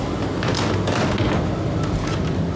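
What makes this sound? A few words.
footsteps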